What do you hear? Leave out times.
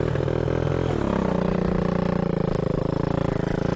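Small minitrail dirt-bike engine running steadily.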